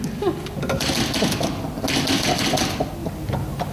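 Typewriter keys striking in two quick runs of clicks, one about a second in and the other about two seconds in.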